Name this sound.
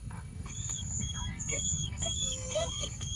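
dog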